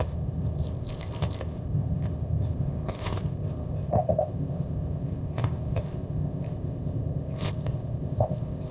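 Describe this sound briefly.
A utensil scraping and clinking against a bowl as flour is stirred.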